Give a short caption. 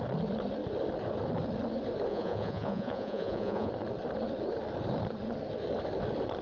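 Battery-powered Plarail toy train running along plastic track, its small motor whirring and its wheels rattling, with frequent clicks as it crosses the track joints.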